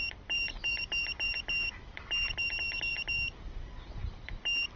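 Autel AutoLink AL319 OBD-II code reader beeping at each key press as its menu is scrolled: a rapid run of short, identical high beeps, about four a second, with a faint button click under each. The run breaks briefly about two seconds in, carries on for about another second, and a single beep comes near the end.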